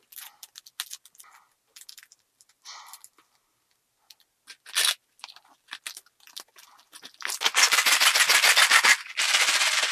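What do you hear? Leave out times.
Plastic snack packet of crushed ramen snack being handled and torn open, with intermittent crinkling and tearing of the bag and a small foil seasoning sachet.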